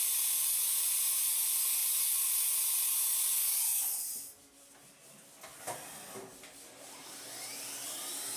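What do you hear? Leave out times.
Haas VF-2 CNC vertical machining centre.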